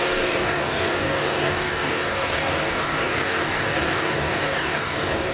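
Toyota Sequoia's 5.7-litre V8 idling steadily and smoothly, then a single loud slam near the end as the hood is shut.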